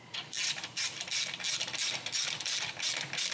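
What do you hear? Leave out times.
Hand ratchet clicking as the shifter peg is tightened onto a motorcycle's shift lever: a few short strokes.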